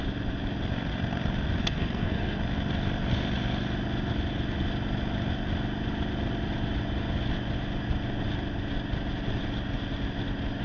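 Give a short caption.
1991 Yamaha Virago 750's air-cooled V-twin engine running steadily under way, heard from the seat with wind noise low down. The bike has a single-carburettor conversion and, by its owner's account, runs poorly.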